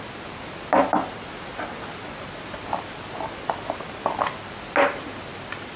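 Plastic jar of hydrogel eye patches being handled and opened: two sharp clicks about half a second in, a few light clicks and taps, then a sharp knock about four and a half seconds in as the lid is set down on the table.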